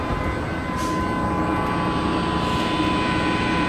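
Older MBTA Red Line subway car running, heard from inside the car: a steady rumble of the train on the track with a thin, steady high whine over it.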